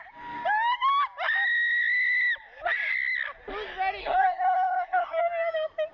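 Girls screaming on a giant swing: several long, high screams of about a second each, then a wavering cry and a long cry that slowly falls in pitch.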